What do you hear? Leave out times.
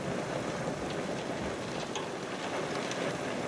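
A loud, steady outdoor rushing noise with slight swells.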